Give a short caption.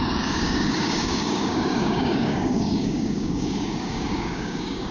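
Turbine engine of a radio-controlled King Cat model jet whining at a high pitch as the jet taxis.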